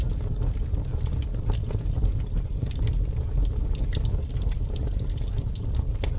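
A steady ambient background track: a continuous low rumble with irregular, sharp crackles scattered over it, the masking sound that a subliminal's affirmations are laid under.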